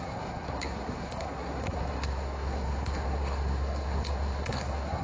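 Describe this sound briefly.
Popcorn kernels starting to pop in a thin aluminium pan: about ten sharp pops scattered irregularly.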